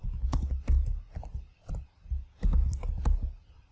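Typing on a computer keyboard: irregular runs of keystrokes as a command is entered.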